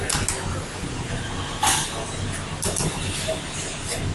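A few faint clicks from operating a computer's mouse and keyboard: a quick pair, a single click, then another quick pair, over a low steady hum.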